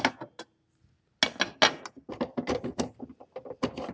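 Clicking and clattering of parts being handled and fitted on a table saw during assembly: a short cluster of clicks, a pause of about a second, then a dense run of quick clicks and knocks.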